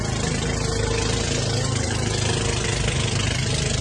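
Outrigger boat's inboard engine running steadily as the boat cruises, a constant low hum with some wind and water noise over it.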